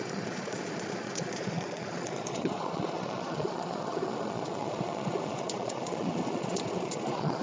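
Steady hiss of a gas torch flame with scattered crackles and pops from the burning, melting plastic yogurt cup and its contents; one sharper pop about two and a half seconds in.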